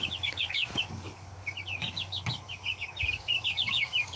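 Young Polish and Faverolles chickens chirping: rapid runs of short, high peeps, with a brief lull about a second in.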